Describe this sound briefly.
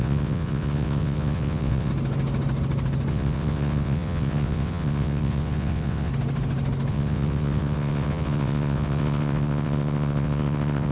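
Small helicopter in flight heard from inside the cabin: a loud, steady drone of rotor and engine with no change in pitch.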